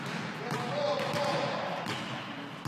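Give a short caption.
A basketball bouncing on a hardwood gym floor, a run of sharp, repeated bounces during play, with players' voices calling out between them.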